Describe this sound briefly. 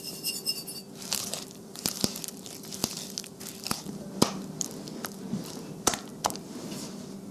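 Granulated sugar tipped from a metal measuring cup into a glass bowl of cream cheese.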